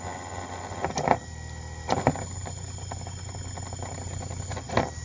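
Bare hard disk drive spindle motor, still driven by its controller board, spinning with a steady high whine over a low hum. A few sharp clicks break in about a second in, twice around two seconds, and once near the end.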